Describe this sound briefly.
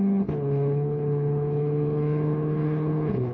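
The exhaust note of a VW Alltrack's turbocharged four-cylinder through an AWE Touring exhaust. It pulls hard under acceleration.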